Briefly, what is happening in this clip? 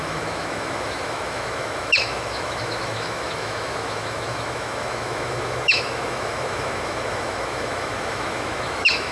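Yellow-bellied marmot giving its alarm call.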